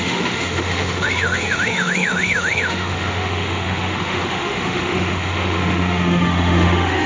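Kubota Harvest King crawler combine harvester running as it cuts ripe rice: a steady low engine hum under a wash of machine noise. About a second in, a siren-like tone warbles up and down about three times a second for under two seconds.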